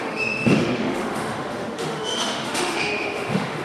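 Table tennis rally sounds in a sports hall: the celluloid ball clicking off bats and table, with several short high squeaks of players' shoes on the court floor.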